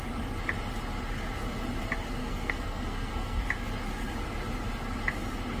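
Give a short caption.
Steady low rumble inside a car cabin, with about a dozen short high blips at uneven intervals from the infotainment touchscreen as menu items are tapped.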